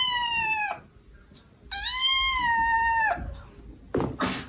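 Kitten meowing twice, two long, high-pitched meows: the first trails off about a second in, and the second starts about two seconds in and lasts about a second and a half.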